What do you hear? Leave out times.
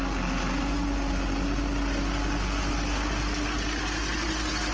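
Isuzu ELF dump truck's diesel engine running under way, heard from inside the cab with a heavy low rumble.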